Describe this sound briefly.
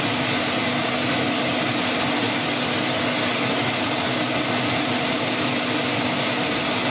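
UH-60 Black Hawk helicopter's turbine running steadily on the ground, a jet-like whine with a thin high steady tone and no rotor beat.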